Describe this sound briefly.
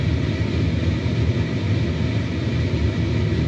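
Steady hum and rumble of a running fan or motor.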